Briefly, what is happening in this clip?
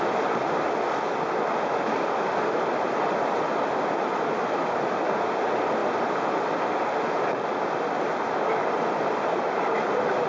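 Whitewater rapid rushing steadily, a dense even roar of tumbling water.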